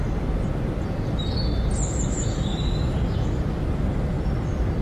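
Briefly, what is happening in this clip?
Outdoor ambience.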